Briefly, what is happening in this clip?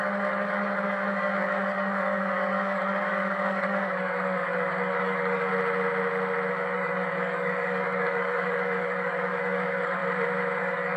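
Quadcopter's electric motors and propellers whirring steadily, heard from a camera mounted on the craft, over a rush of air.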